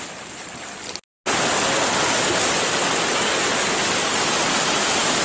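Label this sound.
rushing water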